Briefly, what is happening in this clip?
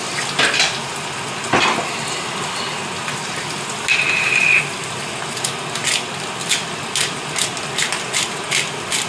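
An egg frying in butter in a cast-iron pan, sizzling steadily, with scattered taps and scrapes of a utensil against the pan.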